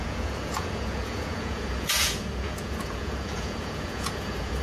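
Handling noise from an open power inverter on a workbench: a few faint clicks and one sharp clack about two seconds in, over a steady low hum.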